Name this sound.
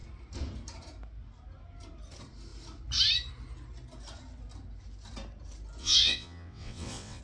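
canary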